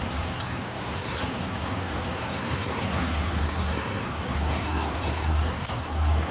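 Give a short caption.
Insects trilling steadily in a high, pulsing chorus.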